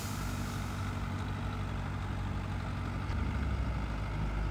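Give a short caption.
Heavy diesel engine of earthmoving machinery running under load, its speed stepping up and down several times.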